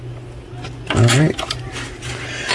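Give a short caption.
Small metal parts being handled: faint clicks and taps of a brass stuffing tube against an aluminium boat strut over a low steady hum.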